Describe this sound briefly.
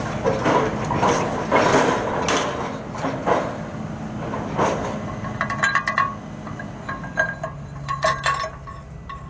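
Rotary drilling rig's engine running with loud irregular mechanical clatter.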